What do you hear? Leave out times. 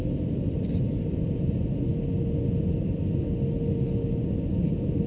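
Steady low roar inside an Airbus A320-214's cabin over the wing on approach, made of its CFM56 engines and airflow.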